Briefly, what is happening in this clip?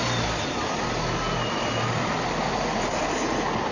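ScotRail Class 170 Turbostar diesel multiple unit pulling out and running past, its underfloor diesel engines growing steadily louder as it approaches.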